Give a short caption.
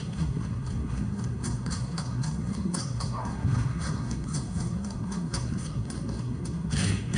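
A small hand tool scratches and clicks as it scrapes into a block of red clay-like material, heard through gallery speakers over a steady low room rumble.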